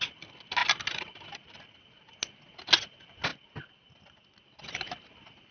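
Scissors snipping a thin strip of sheet metal: quiet, short, sharp snips and metallic crinkles at irregular intervals.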